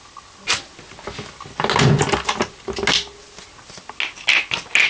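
Plastic clicks and knocks as the hinge covers and inserts of a Kohler toilet seat are handled and pulled off: a dense cluster of knocks with a dull thud about two seconds in, then a few sharp clicks near the end.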